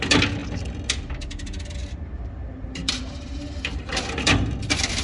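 Coins clinking and clattering inside a coin-pusher arcade machine as another coin is played. The jingling is busiest just after the start and again about four and a half seconds in.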